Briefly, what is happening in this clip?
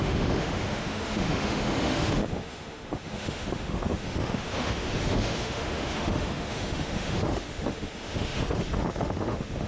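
Choppy sea surf.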